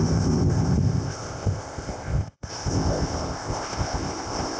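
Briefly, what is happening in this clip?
Wind gusting on the microphone over small choppy waves washing against a rocky shore, with a steady high hiss.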